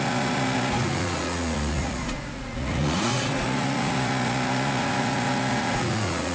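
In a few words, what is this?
car engine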